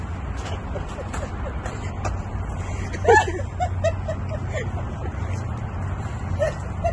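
A sharp high cry about three seconds in, followed by a quick string of short, high yelps and two more near the end, over a steady low hum.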